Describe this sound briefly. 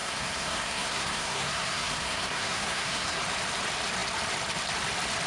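Waterfall.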